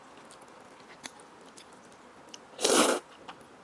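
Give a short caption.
Close-miked eating sounds: soft chewing with small wet mouth clicks.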